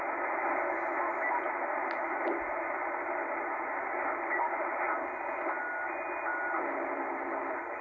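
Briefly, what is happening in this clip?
Tecsun H-501X shortwave receiver in upper-sideband mode being tuned upward through about 12.2 to 12.4 MHz: steady static hiss from the speaker.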